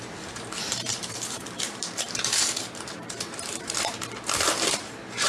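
Foil wrapper of a sealed trading-card pack being torn open and crinkled by hand: faint crackling and tearing in irregular bursts, loudest about halfway through and again near the end.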